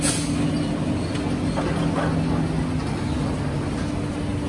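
Heavy diesel plant, the engines of excavators and a tipper truck, running steadily as a low hum with a constant pitch; its lower tone fades about three seconds in. A short sharp knock comes just after the start.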